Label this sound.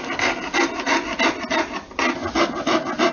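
coping saw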